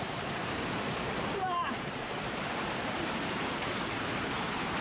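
Waterfall rushing steadily, a dense unbroken wash of falling water, with a faint voice briefly heard under it a little under two seconds in.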